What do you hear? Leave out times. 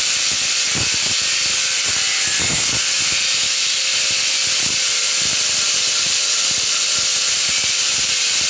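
Electric angle grinder with an abrasive disc grinding into a metal frame, a steady loud hissing rasp over the motor's whine, with irregular scrapes as the disc bites.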